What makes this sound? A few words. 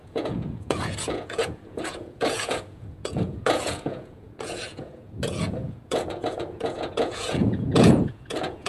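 spatula scraping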